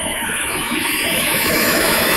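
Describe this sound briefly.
Hot air rework station blowing a steady hiss over a MacBook logic board's ISL charger chip under flux, heating it to lift it off.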